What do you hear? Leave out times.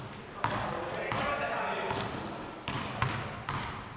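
Basketball game in a sports hall: the ball bouncing on the floor, sneakers squeaking and players calling out, all echoing in the hall.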